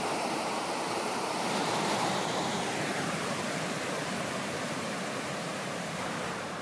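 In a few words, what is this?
river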